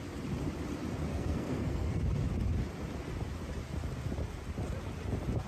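Loud, rough rumbling of city street noise heard on a walking vlogger's microphone, swelling a little about two seconds in.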